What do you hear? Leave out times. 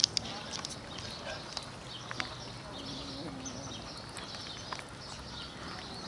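Kittens and their mother eating wet cat food from a plastic container, with soft chewing and smacking and small birds chirping in the background.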